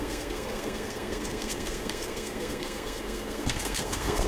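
Light handling noises of a phone repair: faint ticks of a precision screwdriver working the iPhone's bottom screws, then several sharper taps and clicks about three and a half seconds in as the phone is handled on the work surface.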